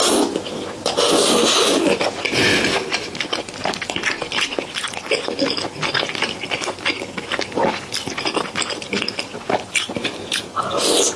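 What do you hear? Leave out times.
Close-up eating sounds of a person slurping thick potato noodles and chewing, with wet, clicky mouth noises throughout and a few louder bursts along the way.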